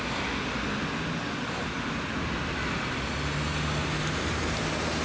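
Steady road traffic noise: a low engine hum under an even hiss, with no meowing.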